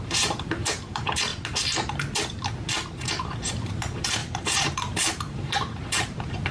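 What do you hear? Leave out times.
Close-miked mouth sounds of sucking on a small hard candy cane.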